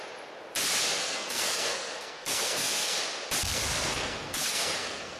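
Rifle fire at tannerite-packed pumpkin targets: five sharp shots or blasts about a second apart, each with a long echoing tail. The one near three and a half seconds in is the heaviest and deepest.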